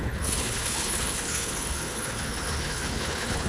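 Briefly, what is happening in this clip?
A South Western Railway Class 159 diesel multiple unit, two units coupled, pulling out and passing close by under power. Its underfloor diesel engines rumble and the wheels run on the rails.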